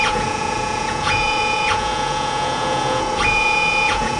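Dyna Mechtronics DM 4400 CNC mill running through its drilling cycle: a steady machine hum with several held tones, broken three times by a short whine of about half a second as the axis drives move the table.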